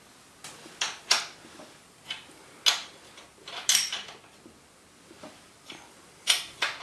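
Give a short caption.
Metal spanner clinking against a bicycle's rear axle nuts as they are tightened: irregular sharp metallic clinks, several in quick succession, as the tool is fitted and refitted on the nuts.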